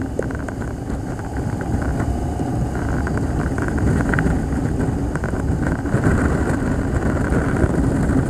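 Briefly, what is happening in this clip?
Touring motorcycle underway, heard from a camera mounted on the bike.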